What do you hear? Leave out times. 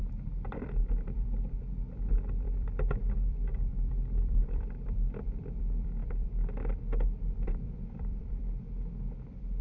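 Off-road Jeep's engine running at low trail speed with a steady low rumble, over scattered knocks and rattles from the vehicle working over rough ground.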